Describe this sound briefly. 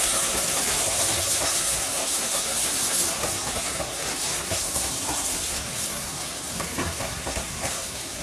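Ex-South African Railways NGG 13 Class Beyer-Garratt narrow-gauge steam locomotive passing close by with steam hissing. Its coaches follow, wheels clicking on the rails.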